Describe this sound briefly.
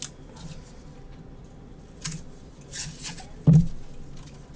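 Gloved hands handling trading cards and their packaging: scattered light rustles, crinkles and clicks.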